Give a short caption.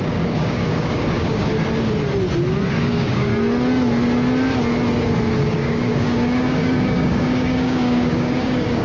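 Snowmobile engine running at trail speed under the rider.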